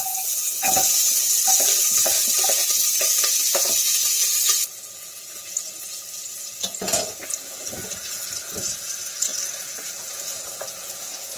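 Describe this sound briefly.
Chopped onion, green chili and garlic hitting hot mustard oil in a pot.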